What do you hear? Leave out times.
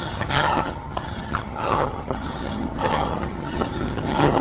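A runner breathing hard.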